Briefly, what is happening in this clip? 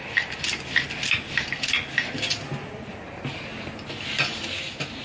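Wooden rolling pin working layered dough on a granite counter: a run of irregular light clicks and taps.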